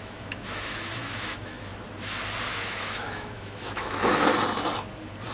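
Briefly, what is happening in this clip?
A man slurping cup noodles off chopsticks.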